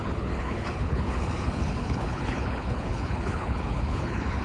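Wind buffeting the microphone while walking outdoors: a steady, unsteady low rumble over a faint hiss of city background noise.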